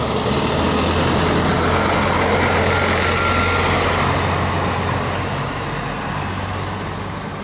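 A motor vehicle driving past, its engine and tyre noise swelling to a peak about two and a half seconds in and then slowly fading away.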